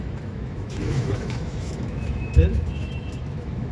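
Steady low background rumble. One short spoken word comes about two and a half seconds in, and a faint thin high tone sounds for about a second midway.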